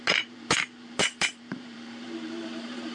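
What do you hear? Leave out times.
Angle grinder spinning up.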